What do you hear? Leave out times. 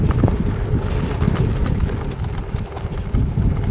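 Low rumbling handling noise on a phone's microphone, with scattered sharp clicks and crunches throughout.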